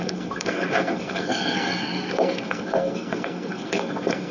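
Snap ring being worked onto a transmission shaft with snap-ring pliers: soft metal scraping with a brief ring, then a series of sharp metallic clicks as the ring is clipped into place, the loudest about two, two and a half and three and a half seconds in.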